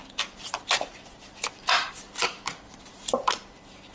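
A tarot deck being shuffled by hand: a run of irregular soft card snaps and slides, with a few louder strokes midway. Near the end, cards are laid down on a wooden table.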